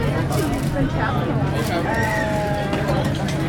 neoscenes: Farmers Market crepe stand